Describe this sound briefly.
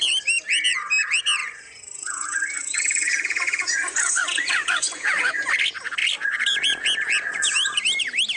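Many caged songbirds chirping, squawking and singing at once, a dense chorus of overlapping calls and warbling phrases, with a couple of brief lulls.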